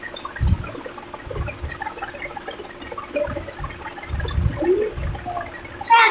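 Hands squishing and mixing watered rice (pakhalo) in steel bowls: scattered small wet clicks and squelches, with a few soft low thumps.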